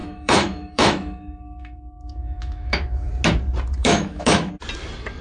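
A hammer striking a cut metal pipe clamped in a bench vise: three sharp blows in quick succession, a pause while the metal rings, then three more. The pipe is being hammered narrower and round to fit a hole.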